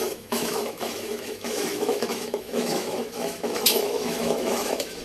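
Metal spoon stirring in a large aluminium pot of boiling water, scraping and clinking against the pot, with one sharp clink about three and a half seconds in.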